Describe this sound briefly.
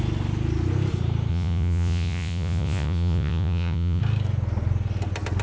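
Modified Suzuki Jimny JA11's engine running at low speed and revving up and easing off again and again as it crawls over boulders, with scattered knocks and scrapes.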